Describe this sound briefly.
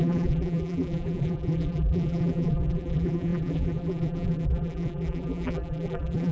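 Inside a car on wet roads.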